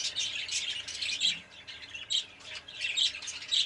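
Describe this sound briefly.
Budgerigars chirping.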